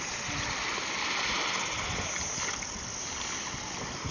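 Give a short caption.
Outdoor wind blowing across the microphone, with low gusty buffets now and then, over a steady hiss of wind and water.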